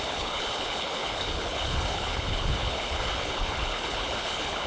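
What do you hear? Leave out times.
A decades-old expired red pyrotechnic distress hand flare burning with a steady hiss: it still works despite its age.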